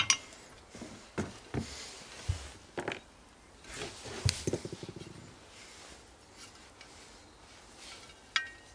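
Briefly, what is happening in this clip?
Bolts and hand tools clinking and rattling against a metal battery tray as it is bolted onto a bicycle frame's bottle-cage mounts: scattered knocks.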